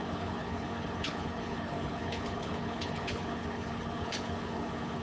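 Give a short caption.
Keystrokes on a Logitech computer keyboard: about a dozen separate taps at an uneven pace, two of them sharper than the rest, over a steady low hum.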